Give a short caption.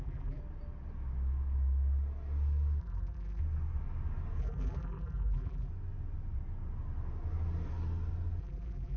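Car driving on a wet road in the rain: a steady low rumble of engine and tyre noise, with a few brief hissing swells spread through.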